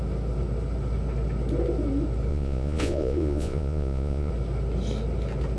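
Domestic pigeons cooing: two short, low coos about two and three seconds in, over a steady low hum, with a couple of sharp clicks around the second coo.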